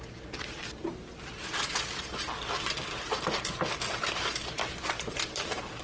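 Crisp collard green leaves rustling and crackling as they are stacked and rolled tightly against a cutting board, with a steady low hum underneath.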